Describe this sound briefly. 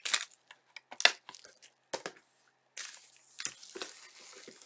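Plastic shrink-wrap being torn off and crumpled from sealed trading-card boxes, with the cardboard boxes and foil card packs being handled. It is an irregular run of crinkling and tearing with brief pauses.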